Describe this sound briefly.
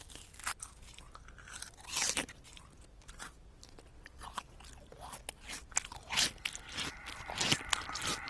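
Close-up chewing and crunching of food in a mouth.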